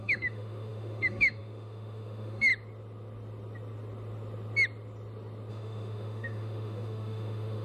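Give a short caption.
Osprey calling.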